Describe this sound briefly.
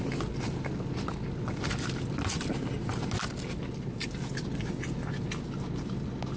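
A person chewing egg salad with crisp lettuce close to the microphone: wet crunching and biting.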